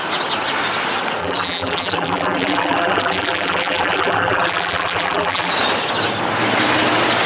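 Outdoor street ambience: a steady wash of background noise that grows slightly louder, with a bird chirping briefly twice.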